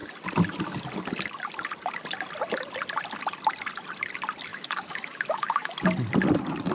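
Shallow stream trickling and babbling over rocks, with a brief low bump about six and a half seconds in.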